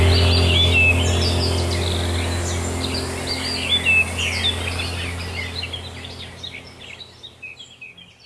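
Birds chirping over a low steady hum, the whole ambience fading out gradually to silence about six and a half seconds in.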